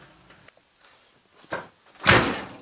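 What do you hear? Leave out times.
A door slammed shut.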